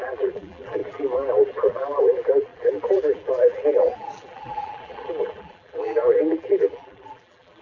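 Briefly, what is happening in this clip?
A NOAA Weather Radio broadcast voice coming through the small speaker of a Midland weather alert radio, thin and narrow-sounding, with a couple of brief dropouts early on.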